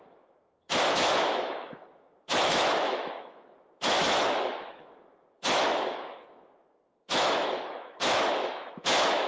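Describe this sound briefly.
Semi-automatic AR-15 rifle (Aero Precision M4E1 with a 16-inch .223 Wylde barrel) fired at a steady, unhurried pace.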